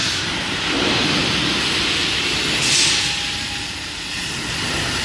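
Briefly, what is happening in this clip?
Oxy-fuel gas cutting torch hissing steadily as its flame heats and cuts steel rebar.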